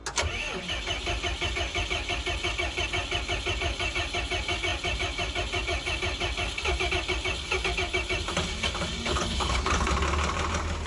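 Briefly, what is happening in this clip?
Starter cranking a 24-valve 5.9 Cummins diesel in an even chugging rhythm, with injector lines cracked to push the air out of the fuel system; the engine is chugging to life.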